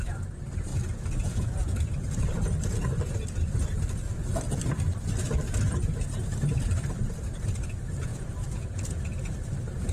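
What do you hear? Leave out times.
Safari vehicle driving over rough ground: a loud, steady, low engine and road rumble.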